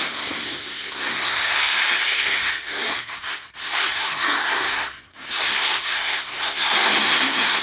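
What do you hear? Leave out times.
Blue stretch film being pulled off a hand roll and stretched around a pallet of cardboard boxes: a loud, hissing crackle of the film unwinding, broken by several short pauses.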